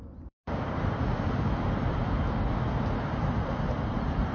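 Steady city road traffic noise, cutting in abruptly about half a second in after a brief silence.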